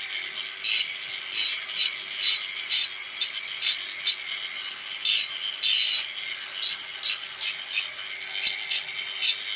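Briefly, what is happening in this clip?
Bosch angle grinder running at a steady speed while a small part is pressed against its disc again and again, giving many short, harsh grinding strokes over the motor's hum.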